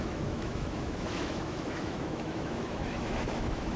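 Wind buffeting the microphone over the steady rush of water along the hull of a sailing yacht under way.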